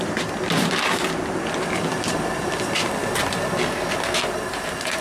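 Crinkling foil hop packets and a plastic tub being handled, with scattered sharp clicks, the sharpest about a second in. Beneath it, the steady rush of a gas burner under a kettle of wort at a rolling boil.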